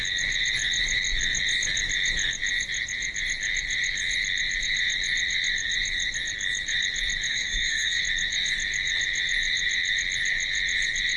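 Crickets chirring: a steady, fast-pulsing high trill that comes in suddenly and keeps on without a break, the usual night-time insect background.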